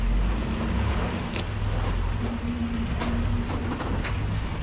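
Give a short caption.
Off-road 4x4 truck's engine running steadily at low revs while driving a dirt trail, with a few sharp clicks and knocks.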